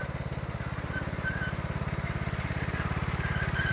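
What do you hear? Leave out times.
TroyBilt Bronco lawn tractor's 19 hp Kohler Courage engine running steadily.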